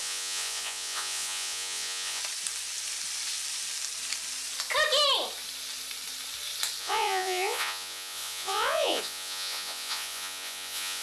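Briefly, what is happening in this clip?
Shrimp frying in melted butter in a pan on an electric hot plate, a steady sizzle.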